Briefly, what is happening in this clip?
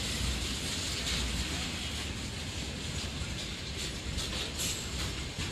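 A freight train of railway tank wagons rolling past at steady speed: a continuous low rumble of wheels on the rails.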